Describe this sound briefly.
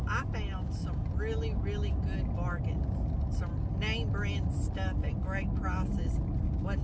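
Steady low road and engine rumble inside a moving car, with a person talking over it at intervals.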